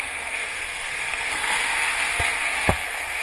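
Whitewater rapids rushing steadily around an inflatable kayak, with a single sharp knock about two and a half seconds in.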